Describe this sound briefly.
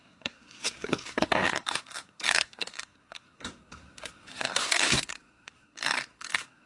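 Close handling noise: irregular rustling and scraping with sharp clicks and knocks, loud and uneven, as the recording phone is carried and things on the counter and stove are handled.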